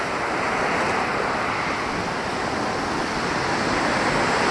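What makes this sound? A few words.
sea waves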